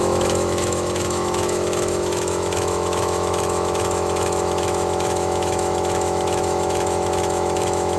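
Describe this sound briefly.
Model of the Bavarian S 2/6 locomotive running on a test stand, its driving wheels and valve gear turning.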